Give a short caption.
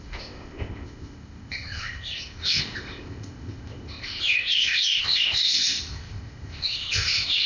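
Pacific blue parrotlet chirping and squawking, mixed with many short sharp clicks.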